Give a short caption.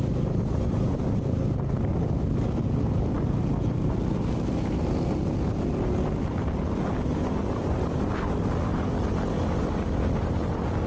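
Motorbike engine running steadily while riding, its drone shifting a little in pitch with speed, under wind noise on the microphone.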